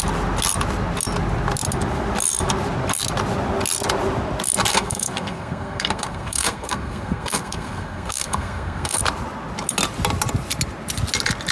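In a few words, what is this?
ratchet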